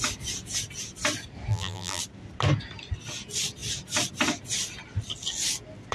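Rolling pin rolled back and forth over dough on a wooden board: a soft, repeated rubbing about twice a second, with a couple of light knocks of wood on wood.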